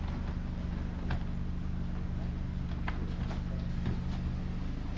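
Car engine idling steadily with a low hum, while suitcases are lifted into the boot, with a few light knocks.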